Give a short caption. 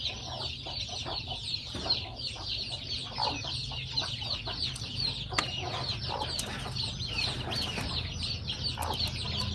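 Many newly hatched chicks peeping rapidly and without pause, a dense high-pitched chorus.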